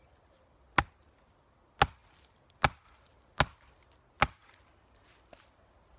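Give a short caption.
Bulgarian winged hatchet on a freshly carved green-wood field handle chopping and splitting wood on a chopping stump.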